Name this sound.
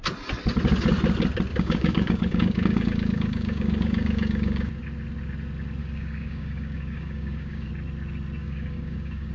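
tractor engine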